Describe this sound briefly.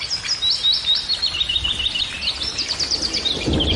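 A songbird singing: quick chirping trills and twittering phrases, repeated with short pauses.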